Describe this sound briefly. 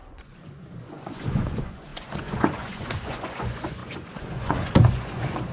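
Plastic kayak hull being dragged through tall grass and cattails, with irregular rustling, swishing and small scraping clicks from the hull and the brushed vegetation.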